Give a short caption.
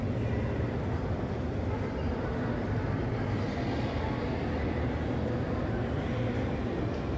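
Steady mall ambience: a low rumble under a murmur of shoppers' voices.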